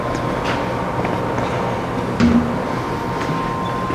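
Steady hum with a thin, high, steady whine. A single brief clack about two and a half seconds in as the steel electrical cabinet door is unlatched and swung open.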